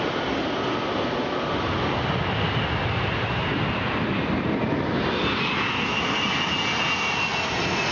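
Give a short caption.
Jet airliner engine noise throughout.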